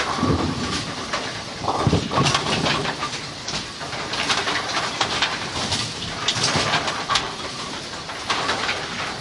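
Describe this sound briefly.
Kegel Pin Shine bowling pin cleaning machine running with a continuous scrubbing and churning noise. Over it come irregular knocks and rubbing as a wet plastic-coated pin is lifted out of the foam and wiped with a cloth rag.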